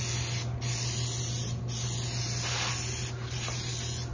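Aerosol can of Plasti Dip rubber coating hissing as it is sprayed in passes, cutting out briefly four times between strokes.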